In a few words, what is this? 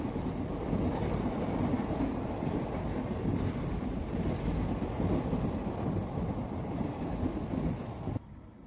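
train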